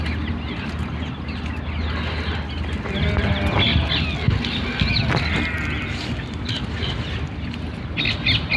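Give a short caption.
Poultry calling in short, scattered clucking or quacking notes, with a few sharp clicks and a faint steady low hum underneath.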